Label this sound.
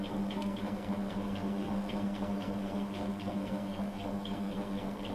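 hum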